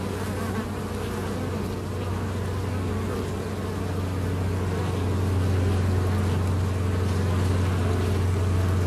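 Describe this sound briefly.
Honeybees buzzing in flight at a hive entrance, many at once, as foragers come and go: a steady, dense drone.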